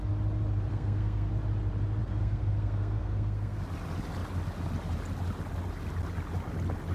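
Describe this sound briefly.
MasterCraft ski boat under way, its inboard engine droning steadily.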